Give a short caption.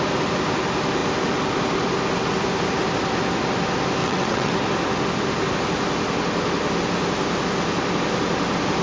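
Steady running noise of a high-speed web offset press.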